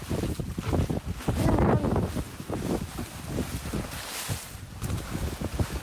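A great white shark thrashing at the water's surface, splashing and churning the water in irregular bursts, with a heavier spray about four seconds in. Wind rumbles on the microphone throughout.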